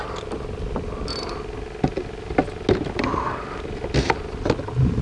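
Fishing reel whirring with a fine, steady buzz while an angler fights a large hooked stingray, the line under load. From about two seconds in, a few sharp knocks of gear against the kayak cut in, the loudest about three seconds in.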